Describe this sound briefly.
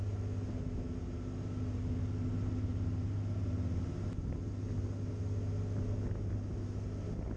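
Passenger ferry's engines droning steadily with a low hum, along with wind and rushing water.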